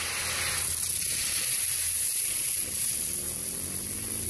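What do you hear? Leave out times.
Steady hiss of compressed air from an air-compressor blow gun set to about 90 PSI, blasting a fidget spinner to spin it up fast.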